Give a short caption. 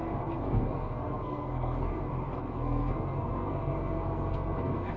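Iveco Acco garbage truck's diesel engine and hydraulics running, heard from inside the cab while the Bucher side-loader arm is worked from the joystick.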